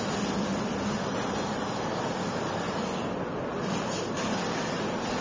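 Water pouring steadily into a bucket, a continuous splashing hiss that dips briefly about three and a half seconds in.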